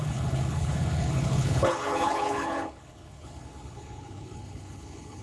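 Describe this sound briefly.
Diesel locomotive horn sounding several tones together over the engine's steady hum.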